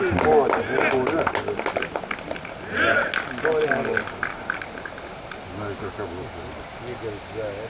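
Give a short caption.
Distant, indistinct voices of people out on an open field, with no clear words.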